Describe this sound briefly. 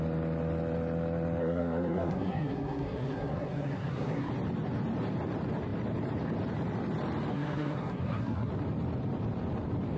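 Motorcycle engine pulling hard through the gears, its pitch climbing, holding, dropping at a gear change and climbing again.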